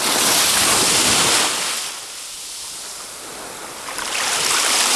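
Small sea waves washing in at the shoreline, a rush that swells for the first second or so, ebbs away, then builds again near the end, with some wind buffeting the microphone.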